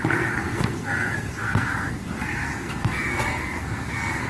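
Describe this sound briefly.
Crows cawing repeatedly, with a basketball thudding on the concrete court about a dozen times at irregular intervals; the ball's impacts are the loudest sounds.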